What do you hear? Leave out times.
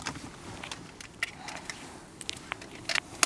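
Scattered small clicks and knocks inside a stationary car over a low, steady background rumble.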